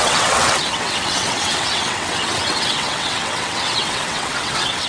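Outdoor garden ambience: a steady hiss of background noise with faint small-bird chirps scattered through it. The background noise changes character about a second in.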